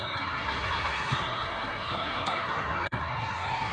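The din of a crowded hall at a volleyball tournament: steady crowd chatter with volleyballs being hit and bouncing on the courts, a few sharp smacks standing out. The sound cuts out for an instant about three seconds in.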